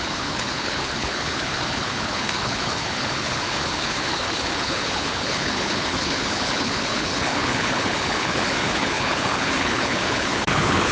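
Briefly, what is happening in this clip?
Shallow stream running steadily over rocks.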